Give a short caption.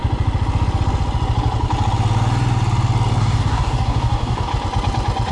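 Motorcycle engine running at low speed under the rider, with a steady low thumping beat.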